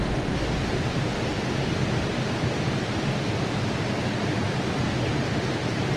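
Steady rushing of water, an even unbroken hiss.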